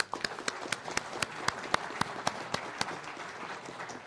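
A large hall audience applauding. One person's claps, close to the microphone, stand out as a steady run of about four a second and fade towards the end.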